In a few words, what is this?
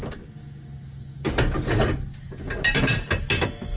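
handling noise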